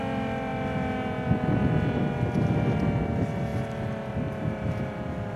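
Federal Signal Thunderbolt 1000T dual-tone siren winding down after its alert signal, both tones gliding steadily lower in pitch. A gusty low rumble swells from about a second in and fades a few seconds later.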